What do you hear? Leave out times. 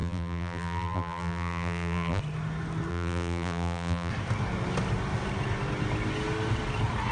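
A car's engine, heard from inside the cabin, revving up and falling back again and again as it is driven hard through an autocross cone course, with the tyres squealing in short bursts through the corners.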